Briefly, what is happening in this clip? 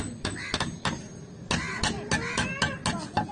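Hand hammer peening the brass pins of a cleaver's wooden handle on an anvil.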